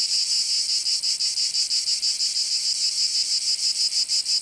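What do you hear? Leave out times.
Loud insect chorus.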